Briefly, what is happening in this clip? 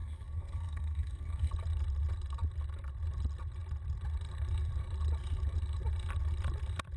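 Wind buffeting a handlebar-mounted action camera's microphone on a mountain bike descending a dirt singletrack: a loud, steady low rumble, with scattered knocks and rattles from the bike over bumps.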